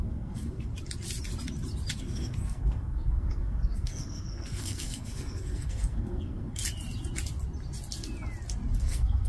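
Hands working loose soil and pressing onion sets into it, making short scratchy rustles, over a low rumble that grows louder near the end. A small bird chirps twice about six and a half seconds in.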